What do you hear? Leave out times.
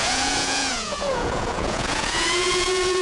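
FPV racing quadcopter's brushless motors and propellers whining under throttle, with wind rush on the onboard camera's microphone.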